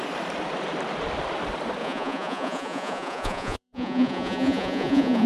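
Shallow river water running over stones in a riffle, a steady rushing noise. It breaks off for a moment about three and a half seconds in, and then a steady low hum sets in under the water, dipping slightly in pitch a second later.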